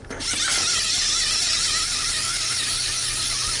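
Wind-up clockwork motor of a Zoids Hel Digunner model kit. A few clicks of winding come first, then from about half a second in the motor runs with a steady whir and a wavering whine as the figure walks.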